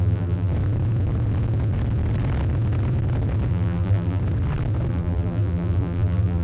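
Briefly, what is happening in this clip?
Storm wind blasting an outdoor camera's microphone.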